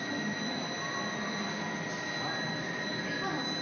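Steady machine noise from a running LED aging test line and its power equipment, with a constant high-pitched whine over a low hum.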